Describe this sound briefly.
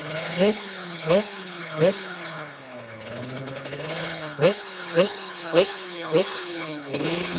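Yamaha YZ85's single-cylinder two-stroke engine being revved in about a dozen sharp throttle blips. Each snaps up in pitch and falls back toward idle.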